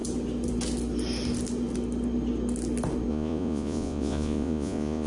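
Small pieces of jewelry being handled and sorted, with light rustling and ticking and two sharper clicks about one and three seconds in, over a steady low hum.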